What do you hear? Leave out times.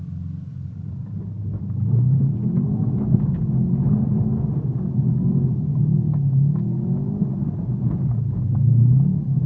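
A car engine revving up and down as the car slides through snow.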